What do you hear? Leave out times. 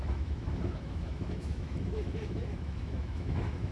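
Interior running noise of a Hankyu Kobe Line electric train car under way: a steady low rumble of wheels on rail, with scattered knocks from rail joints.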